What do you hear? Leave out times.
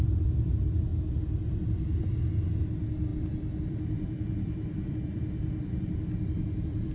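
Boeing 777-200ER heard from inside the economy cabin on its takeoff run.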